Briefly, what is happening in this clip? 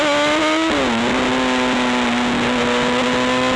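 Motorcycle engine heard from on board.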